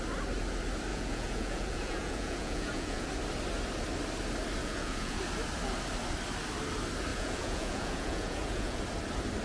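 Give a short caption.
Outdoor plaza ambience: the steady splashing of a large fountain mixed with the voices of passers-by and a hum of city traffic.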